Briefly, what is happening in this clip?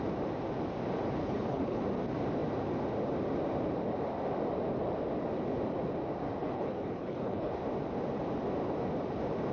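Steady wind rush over the microphone of a Suzuki GSX650F motorcycle riding at speed, with engine and road noise blended underneath.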